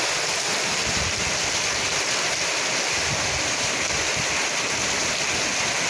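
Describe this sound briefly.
Steady rain falling on a wet concrete lane and the surrounding buildings, an even, unbroken hiss.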